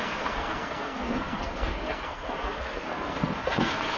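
Wind buffeting the microphone over the wash of sea waves around a small boat, with one sharp knock near the end.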